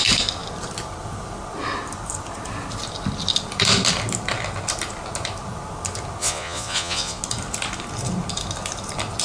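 Sparse small metallic clicks and taps as jewellery pliers and steel key rings are handled while a jump ring is worked onto an acrylic keychain. There is a cluster of clicks at the start and one sharper click about three and a half seconds in.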